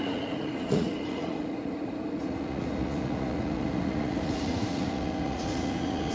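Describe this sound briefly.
Driverless metro train's doors sliding shut.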